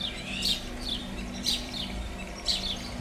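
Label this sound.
bird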